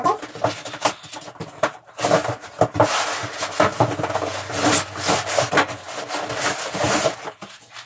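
Cardboard cartons scraping and sliding against each other as flat boxes are pulled out of an outer box and lifted, with irregular knocks of cardboard and a sharp knock about three and a half seconds in.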